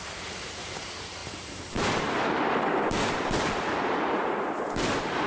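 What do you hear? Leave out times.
Four Cialfir Trueno flash-banger firecrackers (1.9 g, Spanish-made) going off one after another.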